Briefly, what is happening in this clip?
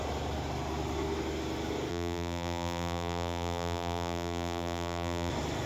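Electric flour mill (grain chakki) running steadily, its motor and belt-driven grinder giving a continuous hum.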